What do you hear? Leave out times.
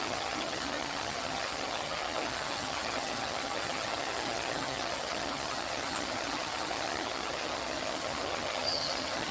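Water fountain splashing steadily: falling water as a continuous, even rush.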